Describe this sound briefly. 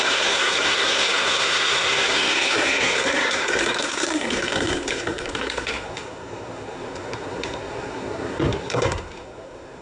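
Electric hand mixer running at high speed, its beaters whipping heavy cream in a glass bowl toward soft peaks, with a steady motor whine.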